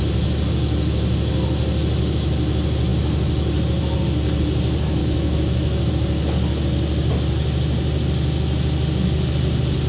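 Inside a KiHa 40 diesel railcar under way: the diesel engine running with a steady low drone over the even running noise of the train on the rails.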